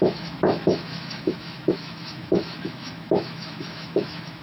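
Dry-erase marker writing on a whiteboard: a run of short, unevenly spaced marker strokes, about two a second.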